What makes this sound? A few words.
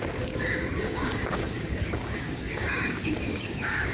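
crow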